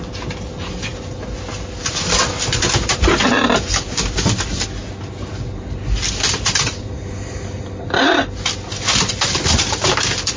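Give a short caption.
Macaws on a hard counter.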